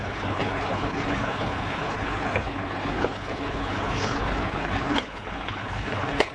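Generator running steadily, an even hum and rush. A few sharp clicks and knocks near the end, from a jar being handled.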